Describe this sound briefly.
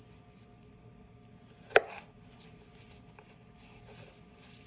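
Chef's knife cutting carrot into batonnet sticks on a plastic cutting board.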